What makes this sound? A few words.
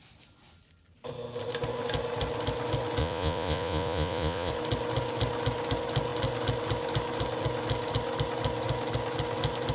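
sewing machine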